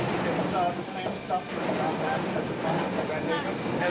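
Incline grape conveyor, driven by an electric gear motor, running steadily as it carries grapes from the hopper up into a bladder press.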